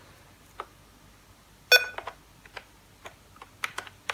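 Scattered light clicks and taps, about ten in all. The sharpest comes about two seconds in, and a quick cluster follows near the end.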